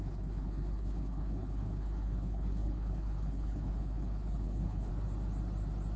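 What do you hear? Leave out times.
Chevrolet 454 big-block V8 of an Orchard Rite wind machine starting on a remote autostart command and settling into a steady run.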